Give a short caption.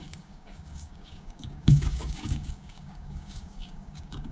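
Light clicks and taps of a precision screwdriver working the tiny screws of an iPhone's earpiece speaker bracket.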